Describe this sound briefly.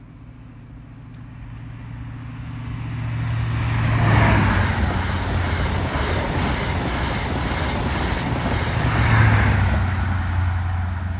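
InterCity 125 High Speed Train with Class 43 diesel power cars passing at speed.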